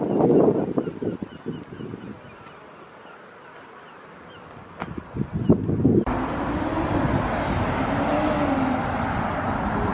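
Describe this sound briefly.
Roadside outdoor noise.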